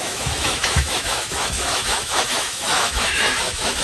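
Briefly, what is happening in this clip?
Cloth wiping a chalkboard: faint, repeated rubbing strokes as the board is erased.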